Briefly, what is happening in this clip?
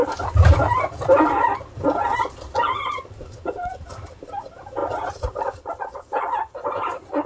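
Guinea pig sow and newborn pups making many short squeaks and soft clucking chutters.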